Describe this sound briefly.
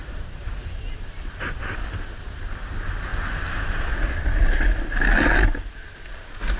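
Snowboard scraping over packed snow with wind rumbling on the microphone.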